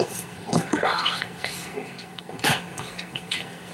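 A few sparse, single computer pointer clicks, the loudest about two and a half seconds in, placing anchor points with Photoshop's pen tool. Soft breathy murmuring and a faint steady hum lie underneath.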